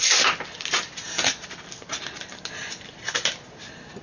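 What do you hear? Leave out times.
Cardboard cream cheese carton being opened and the foil-wrapped block slid out and handled: a series of short papery rustles and scrapes.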